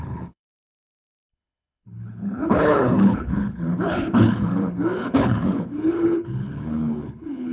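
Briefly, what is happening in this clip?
Tiger roaring, a run of long, rasping roars one after another.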